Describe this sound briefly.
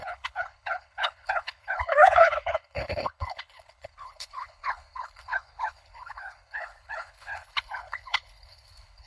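Domestic turkey gobbling.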